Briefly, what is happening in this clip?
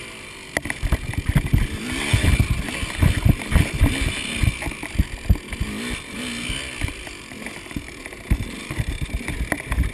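KTM 200 XC two-stroke dirt bike engine revving up and down over rough trail, the pitch rising and falling with the throttle. Frequent loud low thumps run through it.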